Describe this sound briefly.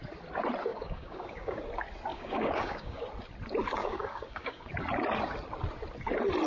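Canoe paddling.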